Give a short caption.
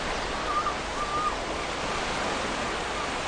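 Gentle ocean waves washing onto the shore.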